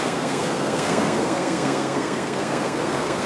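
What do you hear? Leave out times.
Ocean waves and surf rushing, with wind buffeting the microphone.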